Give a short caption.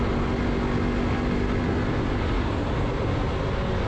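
Bajaj Pulsar NS200 single-cylinder motorcycle engine running under way, its pitch slowly rising and falling with the throttle, over a steady rush of noise.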